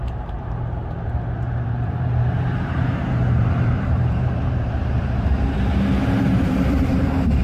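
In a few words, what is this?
background rumble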